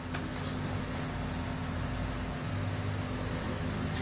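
A motor running with a steady low hum, with a light click about half a second in and another near the end.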